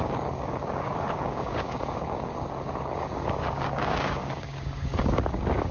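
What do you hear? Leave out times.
Suzuki outboard motor running steadily at cruising speed, a low, even hum, with wind noise on the microphone and water rushing past the hull.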